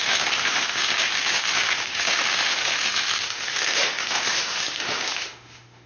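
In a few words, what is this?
paper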